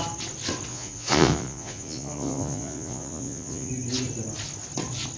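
Crickets trilling steadily and high-pitched throughout. About a second in comes a sharp smack, a badminton racket striking the shuttlecock, with a few fainter knocks later.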